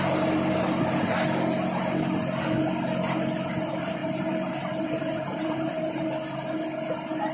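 Motor of a fishing-pond 'mesin katak' (frog machine) running with a steady hum.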